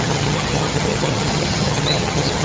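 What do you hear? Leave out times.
Shallow stream flowing steadily over stones, a continuous rushing water sound, with a few faint, short, high chirps now and then.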